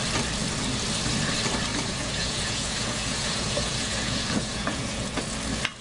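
Water and meat drippings sizzling and bubbling in a hot pot while a wooden spoon stirs and scrapes the browned bits off the bottom to deglaze it. The sizzle drops away suddenly near the end.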